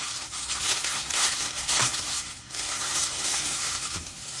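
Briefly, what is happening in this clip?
Thin plastic packaging bag crinkling and rustling as it is pulled open and a folded T-shirt is drawn out.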